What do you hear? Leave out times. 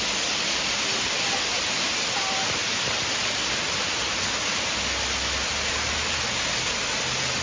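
Waterfall pouring over layered rock ledges into a shallow pool.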